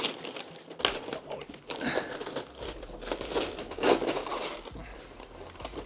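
Brown paper crumpling and rustling in irregular bursts while a large 3D printed plastic splitter is handled on top of it.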